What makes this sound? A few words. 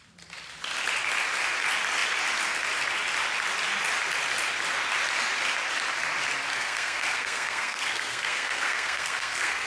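applause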